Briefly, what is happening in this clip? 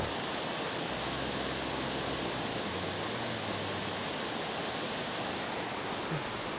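Water pouring over an old mill dam's spillway.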